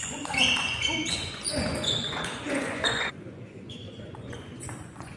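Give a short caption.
Table tennis play in a large sports hall: the ball clicks off rackets and table in several rallies separated by short pauses, with voices of players and spectators.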